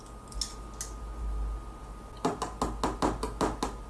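Quick, light, even tapping, about five taps a second, starting a little past halfway: small nails being driven into the thin back panel of a flat-pack drawer. Before that there are only a couple of faint clicks.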